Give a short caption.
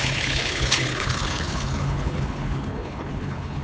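Steady low engine hum of a running vehicle.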